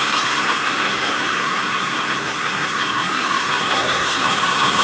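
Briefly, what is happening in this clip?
Ford E-350 van's V8 engine idling steadily, with a constant whine over the idle.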